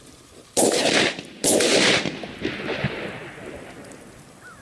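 Shotgun fire from a duck hunt: two loud blasts about a second apart, each followed by a long rolling echo that fades over a few seconds.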